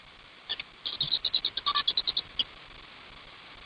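A faint, quick run of about a dozen short, sharp clicks lasting about a second and a half, with a single click just before it and another just after.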